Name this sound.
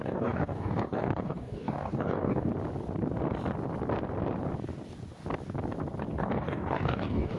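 wind noise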